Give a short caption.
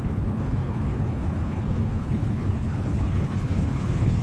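Heavy road traffic.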